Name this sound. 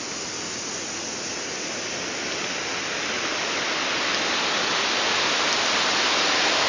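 stream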